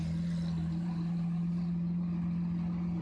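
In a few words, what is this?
car engine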